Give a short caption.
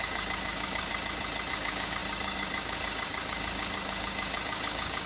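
A steady mechanical hum, like an engine idling.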